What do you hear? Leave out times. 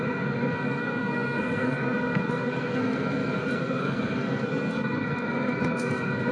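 Chinese diesel air heater running at full power: a steady whir from its combustion-air and heating-air blowers, with a whine over it.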